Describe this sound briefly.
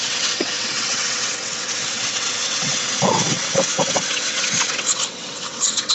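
Small DC gear motors of a breadboard robot car running steadily as it drives over paper, with scattered clicks.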